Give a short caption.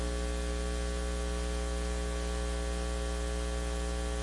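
Steady low electrical mains hum with faint hiss, from the broadcast audio feed, with no speech.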